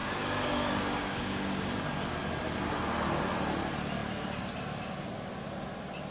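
A motor vehicle's engine passing by, swelling in at the start and fading away over the last couple of seconds.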